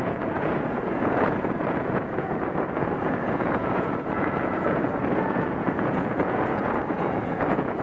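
Steady rush of wind on the microphone of a camera on a track bike riding at about 20 mph, mixed with the rolling noise of tyres on the wooden velodrome boards.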